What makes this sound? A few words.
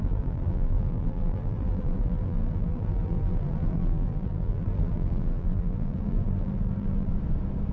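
truck engine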